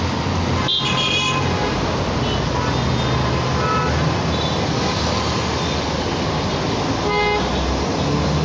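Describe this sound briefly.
Busy road traffic of buses, cars and auto-rickshaws: a steady mix of engine hum and tyre noise.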